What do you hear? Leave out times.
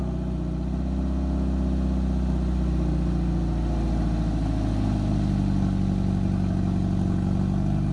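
Toyota MR2's 1ZZ-FE four-cylinder engine running through only a header and downpipe, with no muffler fitted: the starter cranks briefly.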